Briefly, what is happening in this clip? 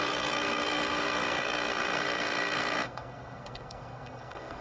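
Nespresso capsule coffee machine's pump buzzing steadily while it brews an espresso into a cup.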